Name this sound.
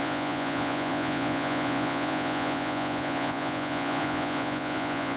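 motorboat engine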